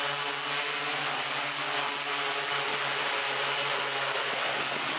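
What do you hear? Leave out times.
M690L multirotor drone's electric motors and propellers humming steadily in flight, heard up close.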